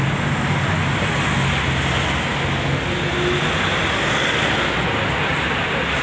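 Steady running noise inside a tram: a low hum over a constant rumble, with no clear events.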